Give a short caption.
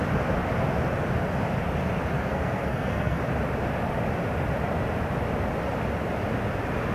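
Zero electric police motorcycle riding by, with tyre and wind rush and a faint electric motor whine rising and falling in pitch, over a steady low hum.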